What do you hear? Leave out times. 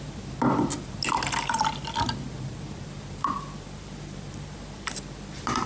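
A few sharp clinks of glass, one ringing briefly.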